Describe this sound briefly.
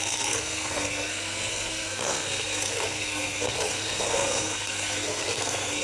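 Electric hand mixer running steadily, its beaters clicking and scraping against a glass bowl as they work through stiff, crumbly butter cookie dough.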